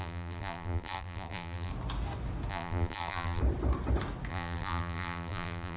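Scissors snipping through a red plastic disposable Solo cup while cutting a round hole in its base: a series of sharp, separate snips a second or two apart.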